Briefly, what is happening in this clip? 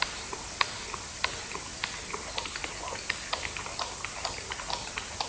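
Fishing reel ticking in a steady string of sharp clicks while a fish is played on a bent feeder rod.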